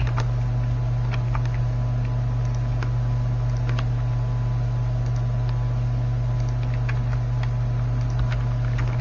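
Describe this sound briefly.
Computer keyboard typing: several short bursts of key taps with pauses between them, over a steady low hum.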